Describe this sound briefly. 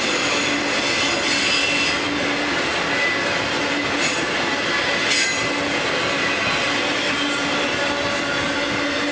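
Double-stack intermodal freight train rolling past.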